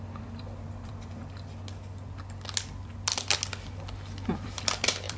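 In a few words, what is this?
wrapper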